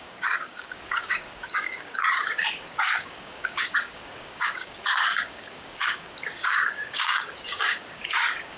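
A walker's footsteps crunching on a dry, leaf-littered dirt trail, starting about half a second in and going on at an even walking pace of one to two steps a second.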